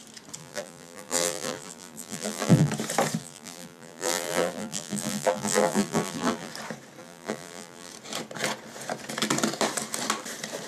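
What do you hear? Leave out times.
A cardboard shipping box being opened by hand: tape tearing, flaps pulled apart and plastic packing crinkling as a bagged item is taken out. The rustles and tears come in irregular bursts.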